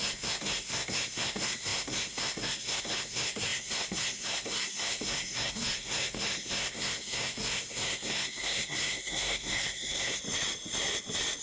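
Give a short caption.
Small steam engine, probably home-built, running on compressed air.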